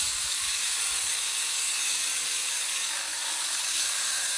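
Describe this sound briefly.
Angle grinder cutting a stone slab, a loud steady high-pitched grinding.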